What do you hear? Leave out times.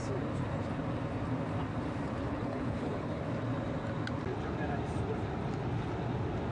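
Steady rumble and rolling noise of a passenger train running on the rails, heard from inside a dome car, with a few faint clicks scattered through it.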